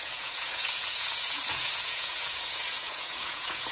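Chopped tomatoes sizzling loudly in hot oil and ginger-garlic paste in a steel karahi as they are tipped in and stirred with a wooden spoon; a steady, even frying hiss.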